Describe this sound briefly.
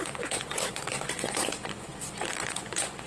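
A cat's head and paws working inside an open bag of dry kitten food, the bag crinkling and crackling in quick, irregular bursts.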